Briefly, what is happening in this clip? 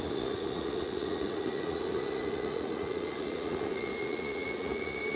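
Small turbine jet engine running on HydroDiesel (80% diesel, 20% water) in a thrust test: a steady roar with a turbine whine that climbs slowly in pitch.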